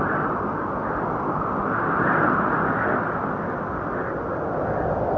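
Muffled steady whir of a DJI Phantom 1 quadcopter's propellers and motors, heard from the GoPro mounted on it, with wind noise mixed in. It swells a little about two to three seconds in, then eases.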